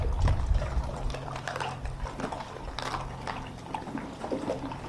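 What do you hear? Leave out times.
Dogs eating frozen raw chicken and mackerel from their bowls: wet chewing and slurping with many sharp cracks and crunches of frozen meat and bone.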